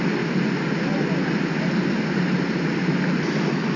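Steady low background rumble with no distinct single event.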